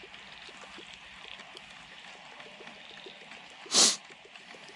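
A single sharp splash about four seconds in, a Murray cod striking at the water's surface, over a faint run of small ticks.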